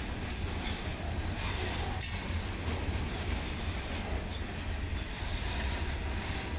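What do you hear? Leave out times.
Freight train of covered grain hopper cars rolling past close by: a steady, loud rumble of steel wheels on rail, with a few sharp clicks at rail joints and brief wheel squeals.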